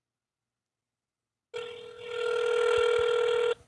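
Telephone ringback tone: one steady ring about two seconds long, starting a little before halfway and cutting off sharply.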